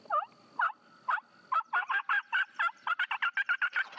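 Turkey calling: a run of loud yelps that start about half a second apart and speed up into rapid cutting. A fainter fast rattle follows near the end.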